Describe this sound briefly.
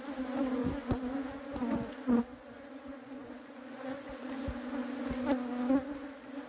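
Honey bees buzzing in large numbers around an open hive: a steady, dense hum, with the pitch bending up and down here and there as single bees fly close. Frequent sharp knocks and clicks run through it.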